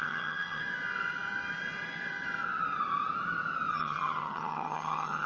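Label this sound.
siren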